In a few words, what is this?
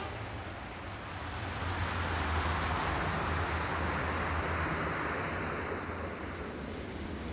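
train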